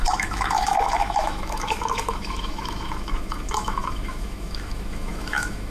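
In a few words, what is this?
pouring liquid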